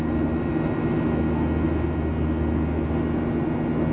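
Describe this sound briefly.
Boeing 737-800 jet engine (CFM56-7B) and airflow heard from inside the passenger cabin in flight.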